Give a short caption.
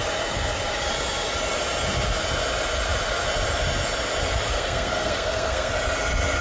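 Small handheld craft heat gun running steadily, a fan hiss with a steady motor whine, as it is played over fabric flower petals to melt them.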